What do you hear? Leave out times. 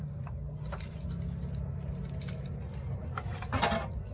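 Scattered knocks and clatter of split firewood sticks and metal cookware being handled at a clay wood stove.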